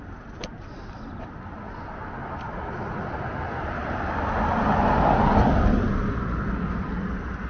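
A car passing along the street: its tyre and engine noise grows louder, peaks about five and a half seconds in, then fades away.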